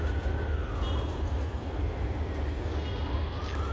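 A wailing siren slowly rising and falling in pitch, peaking twice, over a steady low rumble.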